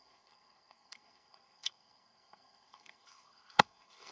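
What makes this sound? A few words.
knocking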